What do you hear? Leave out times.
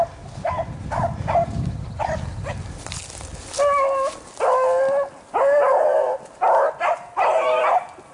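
A pack of rabbit-hunting beagles barking and baying, many voices overlapping, as the dogs work a rabbit's trail.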